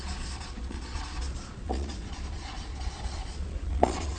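Marker pen writing on a whiteboard: faint scratching strokes, with a light tap about two seconds in and another near the end, over a low steady hum.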